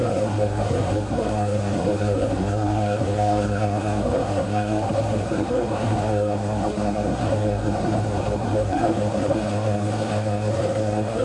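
DJI Phantom quadcopter's motors and propellers buzzing steadily in flight, heard up close from the GoPro mounted on the drone itself. The pitch holds steady throughout.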